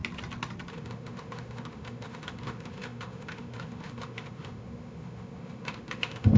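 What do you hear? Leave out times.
Typing on a computer keyboard, a quick irregular run of key clicks.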